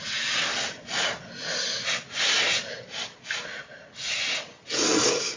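Someone slurping hot tomato soup close to the microphone, in a string of short noisy sucks of air and liquid, about eight of them.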